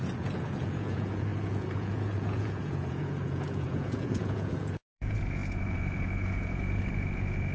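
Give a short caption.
Land Rover Defender engine running steadily as it drives off-road, heard from inside the cabin.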